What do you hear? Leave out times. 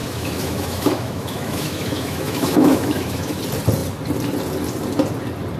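Tap water running into a sink, with a few knocks.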